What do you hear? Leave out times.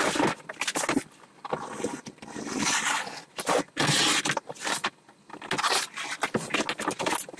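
A knife blade drawn through sheet leather in short, irregular scraping cuts, stopping and starting throughout, with the stiff leather sheets rustling as they are shifted between cuts.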